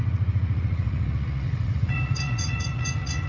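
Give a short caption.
Steady low rumble.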